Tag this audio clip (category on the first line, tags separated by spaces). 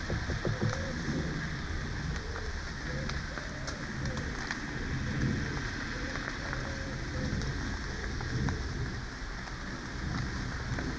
Soundscapes > Nature
phenological-recording soundscape data-to-sound raspberry-pi alice-holt-forest sound-installation